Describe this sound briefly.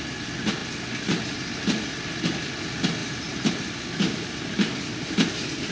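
Massey Ferguson small square baler at work behind a Massey Ferguson tractor.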